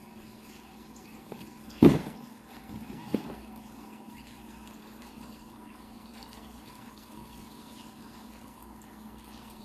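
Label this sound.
handling noise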